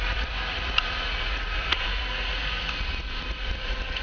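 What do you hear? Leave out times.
Tractor engine running steadily under load as a front-loader tractor drives through deep snow, with a few light clicks.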